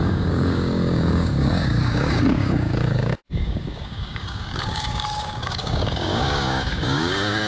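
Enduro motorcycle engine running, heard onboard with wind on the microphone. About three seconds in it cuts off abruptly, and a second enduro bike is heard riding by, its engine pitch dropping and then rising as it accelerates.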